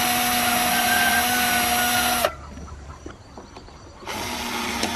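Cordless drill running into a wooden roof panel in two bursts: a steady whine for about two and a half seconds, then a shorter, quieter run near the end.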